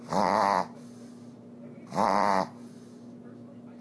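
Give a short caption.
Pug reverse sneezing.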